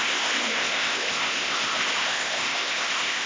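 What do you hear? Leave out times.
A steady, even hiss of background noise, with faint low rumbles now and then.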